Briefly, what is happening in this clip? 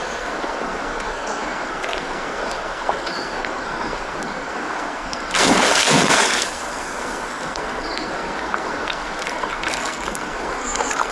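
River water running steadily, with small birds chirping now and then.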